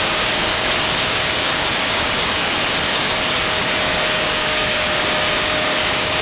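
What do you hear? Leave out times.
Onboard sound of a ParkZone F-27C Stryker RC flying wing in flight: heavy, steady wind rush over the camera's microphone with the electric motor's whine as one steady high tone, the throttle held nearly constant.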